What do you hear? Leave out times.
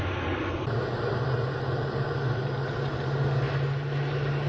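Turbofan jet engine running with a steady low drone and rumble.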